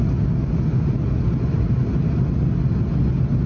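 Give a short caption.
Steady, loud cabin roar of an Airbus A330-300 on final approach, heard from a seat over the wing: its Rolls-Royce Trent 700 engines running at approach power, mixed with airflow rushing over the wing. There are no bumps or changes, and touchdown has not yet come.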